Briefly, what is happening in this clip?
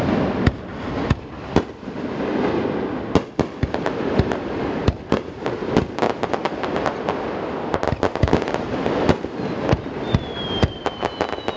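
Aerial fireworks shells bursting in a rapid, dense barrage of bangs and crackles, echoing off the surrounding mountains.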